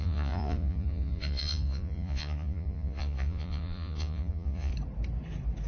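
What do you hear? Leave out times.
Small metal clicks, clinks and scrapes as a flange nut is threaded onto an angle grinder spindle over a diamond cup wheel and tightened with a two-pin spanner.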